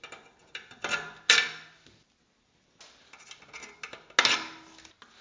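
Exhaust springs being stretched with long-nose pliers and hooked onto the tabs of stainless steel header pipes, giving several sharp metallic clinks that ring briefly, as the springs snap into place and the pliers knock against the pipes.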